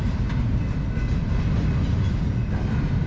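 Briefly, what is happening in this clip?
Long intermodal freight train rolling past at steady speed: a continuous heavy rumble of steel wheels on rail, with faint clicks of wheels over rail joints and a few thin high steady tones running through it.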